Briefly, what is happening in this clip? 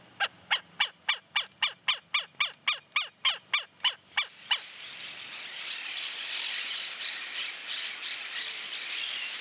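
Black-necked stilt calling.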